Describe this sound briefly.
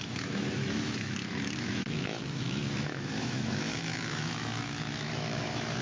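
Several racing quad (ATV) engines running hard together, their overlapping pitches rising and falling continually as they rev and ease off around the track.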